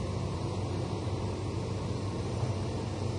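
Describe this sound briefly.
Tracked hydraulic excavator's diesel engine running steadily as the machine swings and digs. A few sharp knocks.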